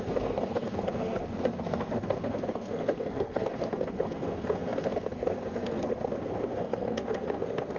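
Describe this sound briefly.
Ice yacht runners rumbling and scraping over the ice at speed, a rough rattling noise full of small clicks.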